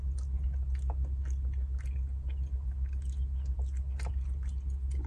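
Close-up chewing and biting of a fried chicken wing: soft wet mouth clicks and small tearing ticks scattered through, over a steady low rumble.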